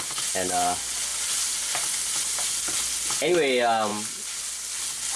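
Ground beef and Italian sausage frying in a skillet with a steady sizzle, stirred with a wooden spatula.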